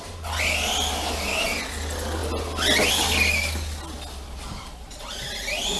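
Brushless motor of a Remo Hobby Dinosaurs Master 5 RC monster truck, running on a 3S battery, whining up and down in pitch three times as the throttle is worked, with a knock about two and a half seconds in.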